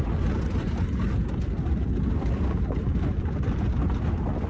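A 4x4 driving slowly along a rough gravel dirt road: a steady, loud low rumble of engine and tyres, with scattered crackles from the gravel.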